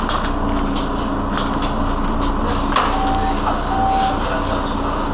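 Mercedes-Benz Citaro Facelift city bus standing with its engine idling in a steady low rumble. A sharp knock comes about two and a half seconds in, followed by two short high beeps.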